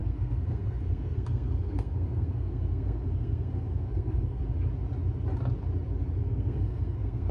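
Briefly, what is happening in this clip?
Split peas boiling hard in a large aluminium pot on a gas stove: a steady low rumble, with a few faint light clicks as a metal spoon skims off the froth.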